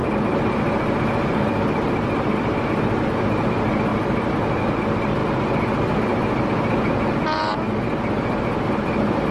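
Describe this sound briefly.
Heritage diesel locomotive engine running steadily.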